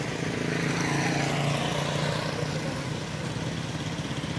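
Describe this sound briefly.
Road traffic.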